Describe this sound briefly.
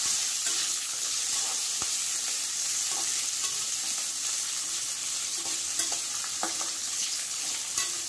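Chopped capsicum, green chillies and curry leaves sizzling in hot oil in a kadai while being sautéed for a tempering. A metal slotted spatula stirs them, scraping and clicking against the pan every so often.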